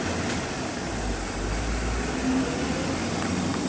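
Steady low rumble of a vehicle engine under a hiss of background noise, the rumble growing deeper about a second in.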